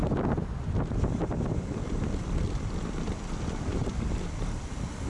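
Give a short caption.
Wind buffeting the microphone of a camera mounted on a moving bicycle, a steady low rumble.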